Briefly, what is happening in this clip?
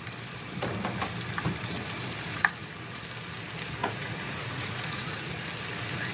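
Zucchini rounds sizzling and crackling in a shallow layer of hot vegetable oil in a frying pan, with a few sharp clicks as more slices are laid in. The sizzle grows slowly louder as the pan fills.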